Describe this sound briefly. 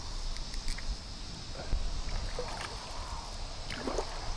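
A hooked bass splashing and swirling at the water's surface a few times as it is drawn to the bank, over a steady chirr of insects and a low rumble.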